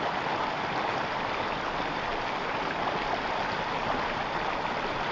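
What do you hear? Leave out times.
Water of a small freestone mountain stream rushing steadily over rocks.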